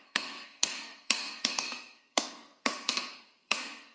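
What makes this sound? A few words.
hammer on anvil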